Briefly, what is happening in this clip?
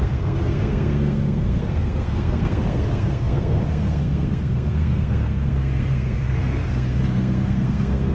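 Motorcycle engine heard from on board while riding, over a steady rush of noise.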